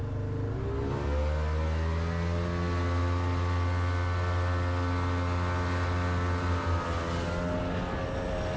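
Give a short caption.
Outboard motor on an aluminium fishing boat throttling up.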